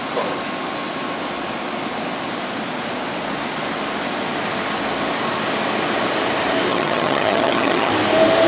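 Enshū Railway 30-series electric railcar, which has nose-suspended traction motors, pulling out of the station. A steady hum while it stands gives way, from about halfway, to a growing motor-and-gear whine as it gathers speed, getting louder toward the end.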